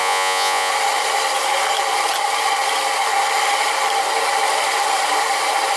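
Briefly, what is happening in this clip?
Steady background hum and hiss, with a few faint light clicks as the laptop keyboard plate is handled and pried at.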